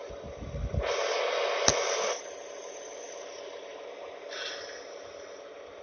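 O gauge model train rolling slowly on its track with a steady hum. A few low thumps come just under a second in, then a loud hiss for about a second and a half with one sharp click in it, and a fainter hiss later on.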